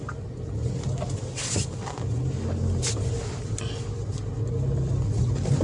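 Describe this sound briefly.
A Toyota Vios heard from inside the cabin while driving: its engine hum and road noise, with the engine note shifting up and down as the throttle changes. A few light clicks are heard through it.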